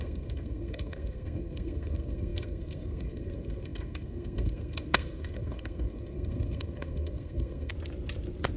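Logs burning in a firebox: a steady low rumble of flames with scattered crackles and small pops. The sharpest pop comes about halfway through, and another near the end.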